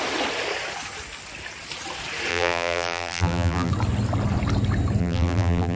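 River water splashing and sloshing, swelling and fading several times. About three seconds in, the sound changes abruptly to a steadier wash with a low hum underneath.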